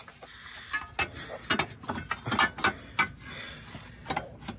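Metal T-bracket clanking and knocking against the car's mount and underbody as it is turned and worked by hand into position: a string of irregular sharp metallic knocks.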